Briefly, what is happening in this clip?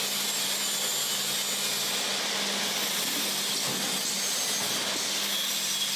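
Automatic six-head piston-pump filling machine for motor-oil bottles running, with its conveyor bringing flat bottles in under the nozzles: a steady hiss over a low hum.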